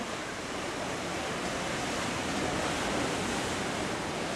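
Sea surf washing against the lava rocks of a rocky shore, a steady rush of noise that swells slightly around the middle.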